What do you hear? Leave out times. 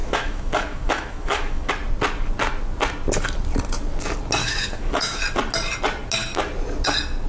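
Close-miked eating of fish roe.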